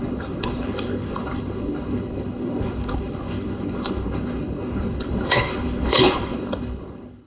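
Chewing and small clicks of metal spoons and forks on plates of greens and rice, then two sharp, loud clinks of a spoon against a plate about five and a half seconds in. The sound cuts off abruptly near the end.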